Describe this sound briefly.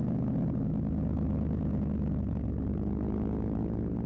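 Triumph Scrambler 1200 XC's 1200 cc parallel-twin engine running under way.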